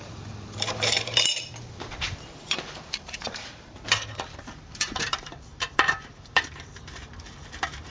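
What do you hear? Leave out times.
Sheet-metal helmet parts of brass and stainless steel being handled, clinking and clattering against each other in a string of sharp metallic knocks.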